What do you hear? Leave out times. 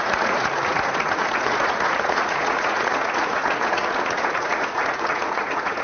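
Audience applauding: a roomful of people clapping at a steady level.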